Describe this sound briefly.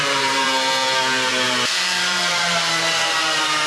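Angle grinder with a cutting wheel cutting into a steel car hood.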